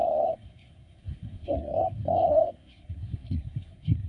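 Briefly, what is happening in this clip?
Spotted dove cooing.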